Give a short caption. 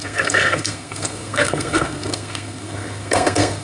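Screwdriver working the terminal screw of a plastic 5-pin socket on a switch board, securing a wire.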